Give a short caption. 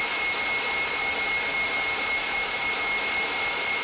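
Tilt-head stand mixer running at high speed with its wire whisk, beating whipped-cream and cream-cheese frosting past stiff peaks.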